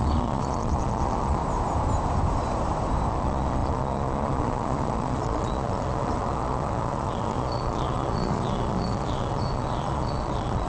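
Honeybees humming from an open hive with its frames exposed: a steady mass buzz, with single bees now and then flying close by as brief steady drones.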